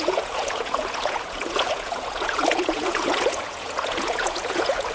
Mont-Saint-Guibert, Belgique - The river Orne
Recording of the river Orne, in a pastoral scenery.
Recorded with Lu-Hd binaural microphones.
Mont-Saint-Guibert, Belgium